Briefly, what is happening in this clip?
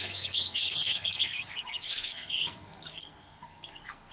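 A flock of budgerigars chattering and chirping in dense, overlapping bursts.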